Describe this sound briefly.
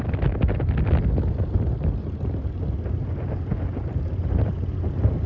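Wind buffeting the microphone of a moving motorcycle at road speed, with the motorcycle running underneath.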